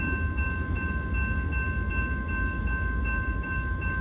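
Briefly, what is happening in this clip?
Freight train of tank cars and gondolas rolling past, a steady low rumble of wheels on rail, with a steady high ringing tone heard over it throughout.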